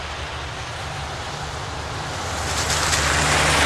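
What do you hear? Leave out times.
City traffic on a wet, slushy street: vehicles pass one after another with tyres hissing and splashing through slush.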